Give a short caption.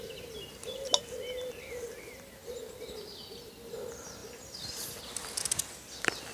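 Several wild birds singing and chirping, with short trills and calls throughout, and now and then a sharp click.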